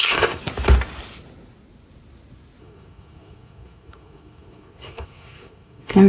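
Sharpie permanent marker uncapped: a sharp pop with a short hiss just after the start and a click about a second in. Then faint scratching of the felt tip colouring on a paper chart, with a couple of small clicks near the end.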